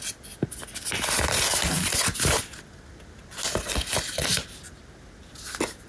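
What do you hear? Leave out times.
Paper rustling and crinkling in irregular bursts with short pauses, as a folded paper instruction leaflet and its packaging are handled and unfolded.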